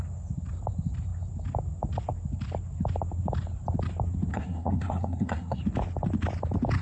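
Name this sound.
horse hooves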